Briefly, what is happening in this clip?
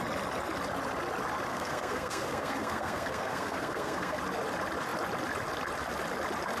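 Shallow stream running over rocks, a steady babble and splash of water.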